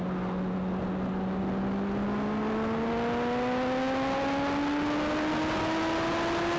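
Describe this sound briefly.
Engine of the vehicle carrying an onboard camera, holding a steady note while cruising.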